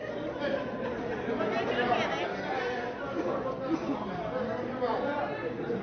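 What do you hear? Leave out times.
Crowd of spectators chattering, many voices talking over one another at once.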